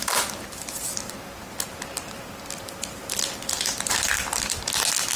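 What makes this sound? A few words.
foil wrapper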